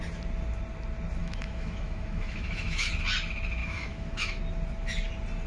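Pet parrots and parakeets in a shop calling in short squawks: a cluster about two and a half seconds in, then two single calls near the end. Under them runs a steady hum and a low rumble.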